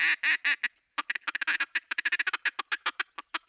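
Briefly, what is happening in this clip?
Faulk's wooden mallard duck call blown in runs of loud quacks mixed with fast, rapid-fire feeding chatter, with short pauses between runs.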